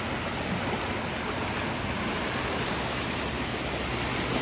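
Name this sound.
ocean waves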